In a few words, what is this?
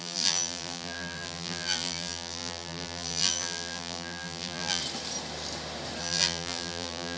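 train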